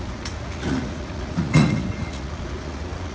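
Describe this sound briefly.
Sheffield Supertram car 118, a Siemens-Duewag articulated tram, running in and braking to a stop.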